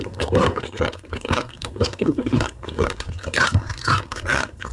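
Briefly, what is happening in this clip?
Close-miked chewing of raw warty sea squirt: a dense, irregular run of mouth clicks and crackles.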